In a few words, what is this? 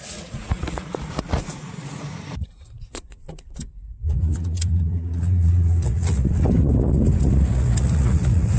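car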